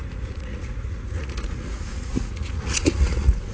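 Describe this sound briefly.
Scattered clicks, knocks and scrapes as a loosened steering column and its trim are shifted by hand.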